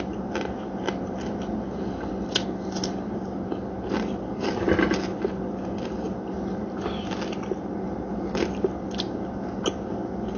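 Close-up chewing of a mouthful of packed cornstarch chunks (365 mixed with Rumford) and pickle: scattered squeaky crunches and mouth clicks, the loudest about halfway through.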